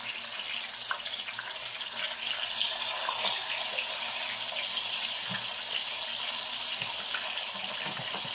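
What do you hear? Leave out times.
Pieces of tilapia frying in hot cooking oil in a wok: a steady sizzle with fine crackling, starting as the first piece goes in and going on as more pieces are laid in.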